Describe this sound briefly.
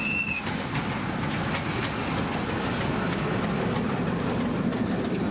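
Class 752 diesel-electric locomotive approaching and passing close by, its engine rumble building to loudest as it draws level, with faint wheel clatter on the rails.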